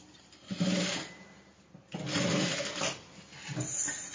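Sewing machine stitching down the folded end of a belt loop on a dress, running in three short bursts of about a second each with pauses between.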